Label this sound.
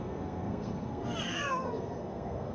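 cat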